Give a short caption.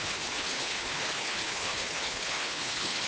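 Small waterfall running steadily: water dropping through a hole in a rock overhang and splashing down a rock cascade makes an even, unchanging hiss.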